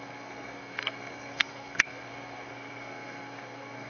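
Reef aquarium pumps and protein skimmer running with a steady electric hum, broken by three short sharp clicks between about one and two seconds in.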